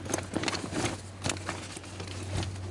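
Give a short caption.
Handling of camping gear: a canvas bag rustling as it is opened.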